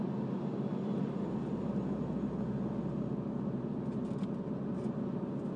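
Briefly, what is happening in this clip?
Steady road and engine noise heard inside the cabin of a Mini Cooper while it drives along.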